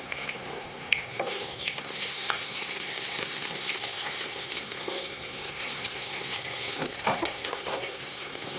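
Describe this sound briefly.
Masoor dal boras (red lentil fritters) deep-frying in hot oil in a wok: a steady sizzle with frequent small crackles and sharp pops scattered through it.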